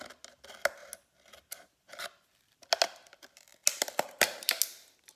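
Scattered light clicks, ticks and rustles, with one sharper tick about half a second in, a near-quiet stretch in the middle and a quick cluster of ticks around three and a half seconds in.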